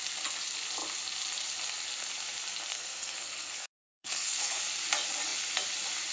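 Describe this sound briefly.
Chopped onions and green chillies sizzling in hot oil in a black iron kadai: a loud sizzle as they drop in, easing a little into a steady frying hiss.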